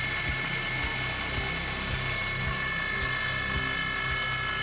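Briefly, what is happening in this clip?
Prototrak DPM3 CNC mill's spindle running at speed with a small engraving cutter in the cut on aluminium bar stock.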